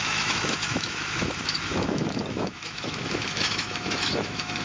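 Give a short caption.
Farm tractor engine running steadily at a constant pitch while pulling a hay tedder through cut hay.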